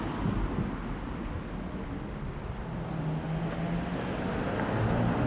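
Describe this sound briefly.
Outdoor road-traffic noise.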